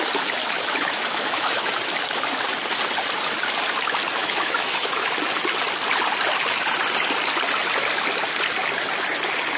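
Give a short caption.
Shallow stream running over rocks and pebbles.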